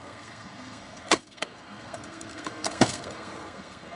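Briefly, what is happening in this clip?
Glovebox lid in a GAZ 31105 Volga's dashboard being handled and shut.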